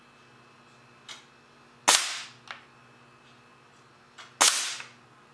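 Two sharp shots from a homemade solenoid-valve .177 BB air cannon firing steel BBs, about two and a half seconds apart, each with a short echoing tail. A faint click comes before each shot.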